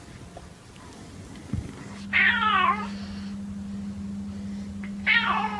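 Domestic cat meowing twice, about three seconds apart, each a short call that rises and falls. The cat is hungry and agitated, wanting to be fed.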